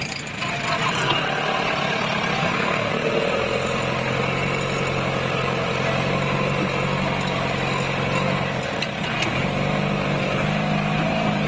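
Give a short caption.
Off-road Jeep's engine running steadily as it drives along a rough dirt track, heard from inside the cabin.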